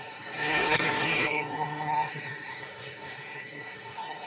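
Electric shaver running against the beard on the chin with a steady buzz. About half a second in, the buzz turns louder and harsher for about a second, then settles back to the steady buzz.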